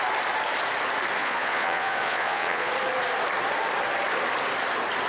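Audience applauding, with a few voices calling out over the clapping.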